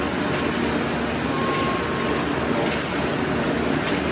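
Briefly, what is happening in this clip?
Sawmill circular head saw running steadily with the log carriage moving.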